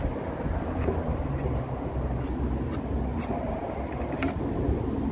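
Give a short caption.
Wind rumbling on the microphone, with light pencil scratches and small clicks as a pencil marks a cupboard door against a wooden jig.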